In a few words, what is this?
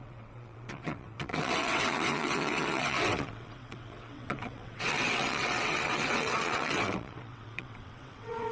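cordless ratchet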